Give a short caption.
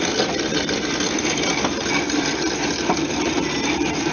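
Tractor-towed disc lime spreader on the move: its wheel-driven chain and gear drive and spinning spreader discs rattle and clatter steadily over the even running of the tractor's engine.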